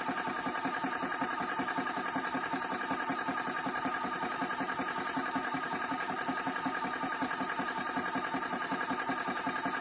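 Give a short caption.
Small portable high-pressure air compressor running steadily, pumping air through a fill probe into a PCP air rifle's air tube as the tube's pressure builds.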